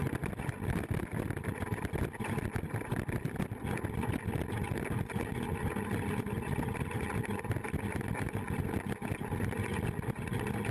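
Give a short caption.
Loud, continuous wind rushing and buffeting over the microphone of a camera fixed to a flying-fox zipline trolley running at speed.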